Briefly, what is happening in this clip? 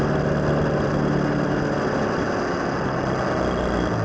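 Motorcycle engine running at a steady speed under a wash of wind and road noise.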